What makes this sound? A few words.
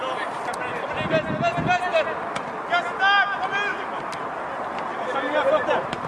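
shouting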